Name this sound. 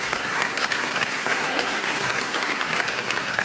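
applause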